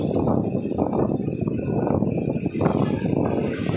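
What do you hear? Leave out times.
Car driving on a road.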